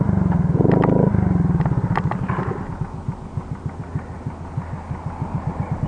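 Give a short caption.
Mobilete moped engine running while the moped is held up on its rear wheel in a wheelie, its separate exhaust pulses plainly heard.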